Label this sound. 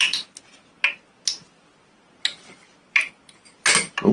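deep fryer oil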